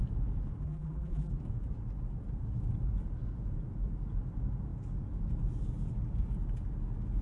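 Steady low rumble of tyre and road noise heard inside the cabin of a 2024 Nissan Altima SL AWD rolling slowly over rough pavement, with its engine running quietly underneath.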